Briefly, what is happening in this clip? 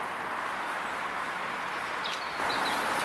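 Road traffic noise.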